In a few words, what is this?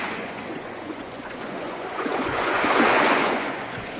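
sea waves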